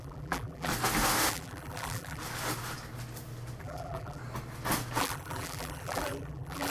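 A large cardboard shipping box being opened by hand: tape tearing off the seam, flaps pulled open and crumpled packing paper rustling, in several loud bursts, the biggest about half a second in.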